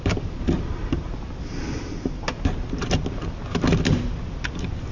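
Small clicks and knocks of plastic and metal drive-train parts being handled while a drive shaft is fitted into the underside of an RC crawler, with one sharp click about four seconds in.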